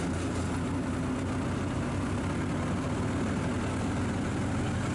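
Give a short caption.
Engine of a small tracked rice harvester running steadily as the machine crawls along.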